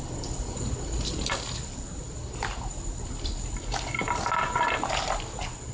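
Garden hose spray wand rinsing water over a car, faint and splashy, with a couple of sharp clicks and a brief burst of high chirping sounds about three and a half seconds in.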